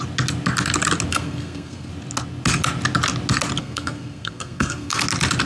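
Typing on a computer keyboard: irregular runs of quick keystrokes with short pauses between them.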